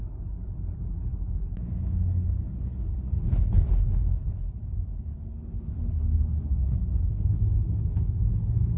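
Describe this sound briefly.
A car driving on city streets: a steady low rumble of tyres and engine.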